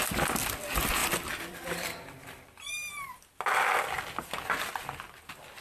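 A kitten mews once, a short, high call that rises and falls, about three seconds in. Around it are scattered rustles and small clicks of kittens moving on the bedding.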